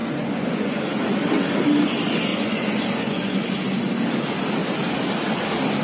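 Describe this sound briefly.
Steady hiss of city traffic and flowing river water.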